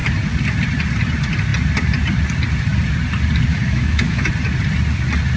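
Heavy rain falling steadily, with a low rumble underneath and scattered ticks of raindrops striking the window glass.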